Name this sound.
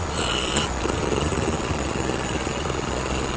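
dog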